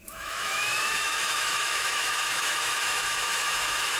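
The xTool D1 Pro 20 W laser module's cooling fan spinning up as the job starts: a whine that rises over about a second, then a steady whir.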